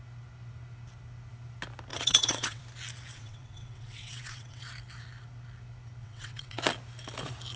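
Small hard objects clinking and clattering as they are handled and set down, loudest about one and a half seconds in, with another short clatter about six and a half seconds in. A steady low hum runs underneath.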